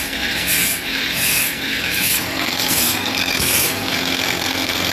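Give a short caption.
Sawmill band saw blade being sharpened on a grinding-wheel sharpening machine.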